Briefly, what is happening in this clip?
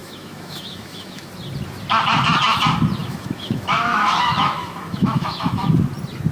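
Goose-like honking bird calls.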